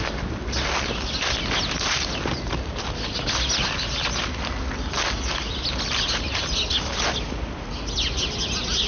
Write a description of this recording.
The recording is a walk that starts at the location on the map but finishes 350m away amongst the buildings the other side of Alexandrinenstrasse. The path is covered with dry leaves of different colours and crosses one road. A helicopter flies over and sirens approach and then stop abruptly. I couldn't see the incident and don't know what was happening. Crows, a small flock of chattering sparrows and pigeons in flight are heard, particularly at the end.